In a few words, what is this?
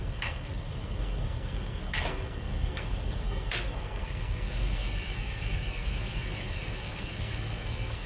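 bicycle freehub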